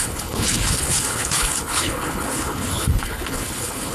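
Footsteps on a wet, muddy field bank: a scatter of irregular soft scuffs and clicks.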